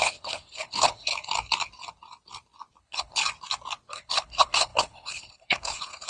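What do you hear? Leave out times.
Plastic chopstick stirring damp soil in a clear plastic cup: rapid, irregular gritty scraping strokes.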